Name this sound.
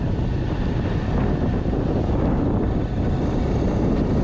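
vehicle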